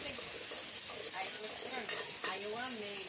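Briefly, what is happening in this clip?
Coffee beans being stirred with a wooden spoon in a black pot over a wood-fired stove as they roast: repeated dry scraping and rattling strokes of the beans against the pot.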